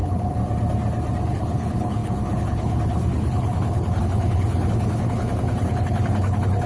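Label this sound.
washing machine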